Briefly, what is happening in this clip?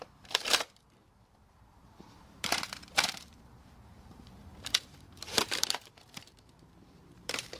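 Metal-cased Nissan Leaf battery modules clacking and knocking as they are handled and set down: about a dozen sharp clacks, often in pairs, with quiet gaps between.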